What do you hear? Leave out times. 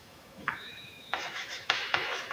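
Chalk scratching on a chalkboard in a run of short, faint strokes as words are written.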